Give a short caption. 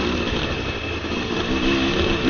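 Yamaha dirt bike engine running under way on a dirt trail, its pitch rising and falling as the throttle is opened and closed, with a steady rumbling rush underneath.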